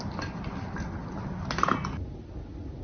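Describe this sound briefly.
A whippet in a plastic cone crunching dry kibble from a ceramic bowl, a faint run of scattered crisp chewing clicks.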